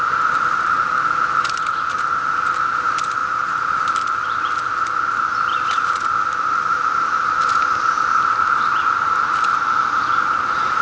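Steady, unbroken high-pitched chorus of 17-year periodical cicadas, one even drone that holds the same pitch throughout, with scattered faint clicks and ticks over it.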